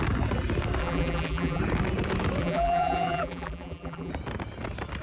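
Open-top ride vehicle running along its track, with rumble, rattling clicks and wind buffeting the microphone; a brief voice calls out about two and a half seconds in, and the rumble drops quieter just after.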